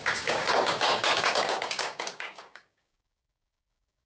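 Small audience applauding, with individual claps audible, swelling shortly after the start and thinning out, then cut off suddenly about three seconds in.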